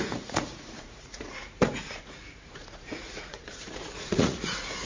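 Grapplers' bodies scuffling and shifting on foam mats, with a few soft thumps, the clearest about two seconds in and again about four seconds in.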